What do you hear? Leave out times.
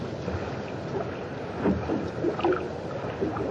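Steady rush of wind and water on open water, with a few brief, louder splashes or knocks along the way.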